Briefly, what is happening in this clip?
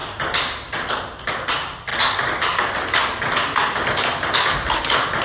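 Table tennis balls clicking.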